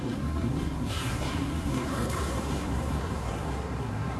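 A honeybee's wings buzzing as it lifts off and flies away from the rim of a water bowl. The buzz starts about a second in and fades out over the next two seconds.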